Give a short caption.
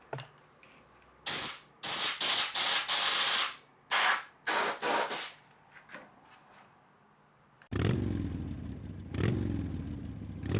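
Compressed-air blow gun fired in a series of about six short, loud hissing blasts, the first with a high whistle, clearing metal swarf from a drilled-out bolt hole in the engine casing. A few light clicks of handling come before it, and after a pause an engine revs up in three rising sweeps.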